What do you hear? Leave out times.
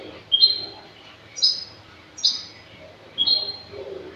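European goldfinch (jilguero) singing.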